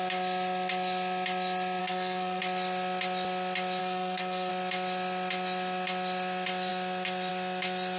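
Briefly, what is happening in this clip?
Portable bucket milking machine running during milking.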